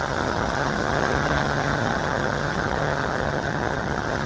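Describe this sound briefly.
Sea waves breaking and washing up a sandy, rocky shore: a steady rush of surf that swells and eases as the waves come in.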